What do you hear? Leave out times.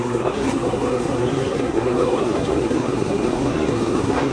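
Indistinct chatter of a crowd on a station platform, over a steady low hum from a parked electric train.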